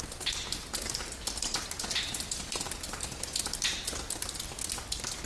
Inside one of the caves created by miners of the gray stone.